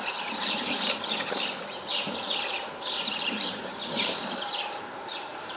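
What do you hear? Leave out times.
Many small birds chirping and twittering continuously, a dense chatter of short, high calls.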